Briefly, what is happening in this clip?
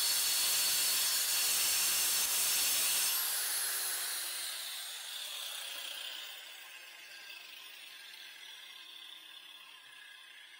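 Hikoki angle grinder cutting a notch into a paving slab.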